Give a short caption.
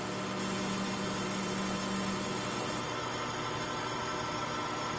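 Metal lathe running with a steady whine from its spindle drive, while a carbide-insert turning tool chamfers the edge of a spinning steel part.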